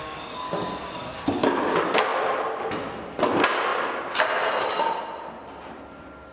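Laminated wood furniture panels and metal parts being picked up, shifted and dropped on a hard floor: a run of clattering knocks and scrapes that tails off near the end.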